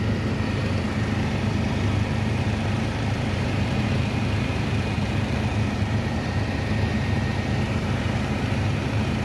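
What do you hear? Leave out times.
Steady engine drone and rushing air inside an airliner cabin in flight: a constant low hum with a few faint, steady whining tones above it.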